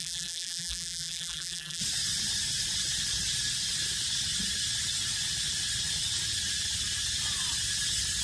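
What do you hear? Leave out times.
Steady outdoor ambience: an even high-pitched hiss or buzz over a low rumble, with no clear calls standing out.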